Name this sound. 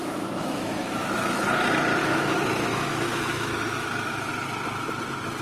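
vehicle engine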